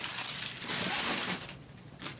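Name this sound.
tissue paper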